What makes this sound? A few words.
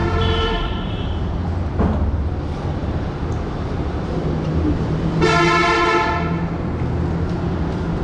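vehicle horn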